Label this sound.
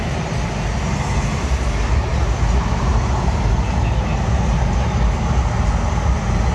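ambient noise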